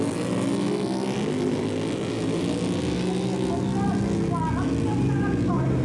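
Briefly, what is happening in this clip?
Ducati Monster's L-twin engine revving on and off the throttle, its pitch wavering up and down the whole time.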